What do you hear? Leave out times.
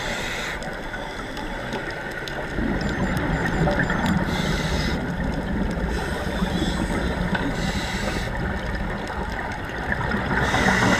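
Underwater sound of scuba breathing.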